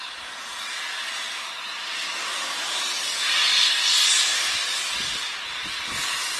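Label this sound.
steam locomotive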